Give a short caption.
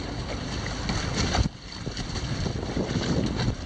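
Wind buffeting the microphone over sea water sloshing against a boat's hull, rough and uneven.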